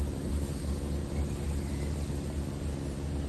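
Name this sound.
engine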